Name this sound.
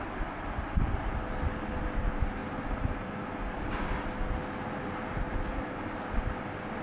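background noise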